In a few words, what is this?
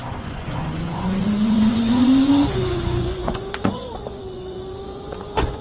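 motor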